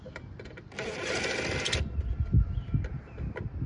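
Cordless drill/driver running for about a second, driving a screw into an aluminium trailer roof rail, followed by a single heavy thump.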